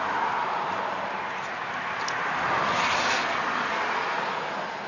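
Electric radiator cooling fan of a 2004 Toyota Highlander running with a steady rush of air, swelling slightly about three seconds in and easing near the end. The fan is stuck on with the car shut down, the fault being traced with a test light.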